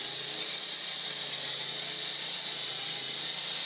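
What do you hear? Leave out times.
Multiquip SP2 20 hp self-propelled concrete saw running steadily while its 356 mm diamond green-concrete blade cuts a 60 mm deep joint in two-day-old concrete. Its engine drones evenly under a loud, high hiss from the blade in the slab.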